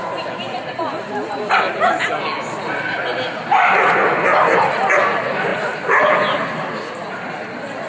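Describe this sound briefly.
A dog barking and yipping in short bursts as it runs an agility course, mixed with a handler's called commands and chatter.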